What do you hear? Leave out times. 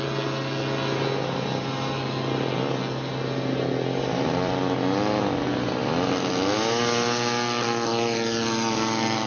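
Engines and propellers of large radio-controlled model airplanes.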